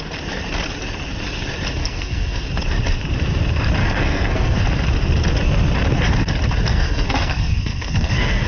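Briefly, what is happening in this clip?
Wind buffeting an action camera's microphone on a fast mountain-bike descent, over the rumble of tyres on a dirt trail, with scattered knocks and rattles as the bike hits bumps.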